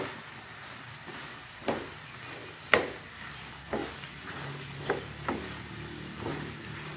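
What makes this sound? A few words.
stir-frying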